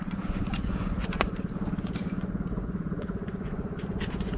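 A motor running steadily in the background, with scattered light clicks and ticks over it.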